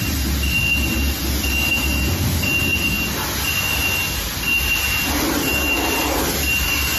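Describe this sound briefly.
Self-service car wash pressure wand spraying water against a car's side and wheels: a steady hiss over a low pump hum. A high beep repeats at an even pace throughout.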